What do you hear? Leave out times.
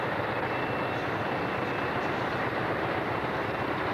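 Steady drone of engine and road noise heard inside a lorry's cab while driving.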